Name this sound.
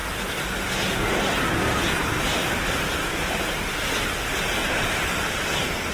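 freight train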